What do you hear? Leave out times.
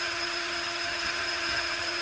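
Electric drill with a 2 mm bit running at a steady high speed, boring a small pilot hole into the camper's metalwork for a screw.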